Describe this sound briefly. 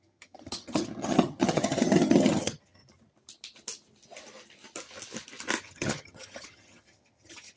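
Black plastic trash bag wrapping a taped box crinkling and rustling as the package is handled and turned, in irregular bursts with brief quiet gaps.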